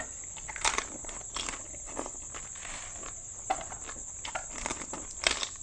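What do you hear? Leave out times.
Crisp golgappa (pani puri) shells cracking and crunching as they are bitten and chewed, with short sharp crackles a few times.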